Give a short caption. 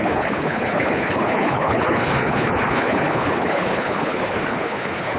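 Ocean surf washing over rocks.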